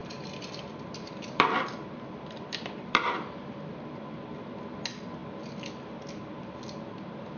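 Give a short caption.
Small metallic clicks and clinks of a screwdriver and wires against a duplex electrical receptacle as its terminal screws are worked to hook up the wires.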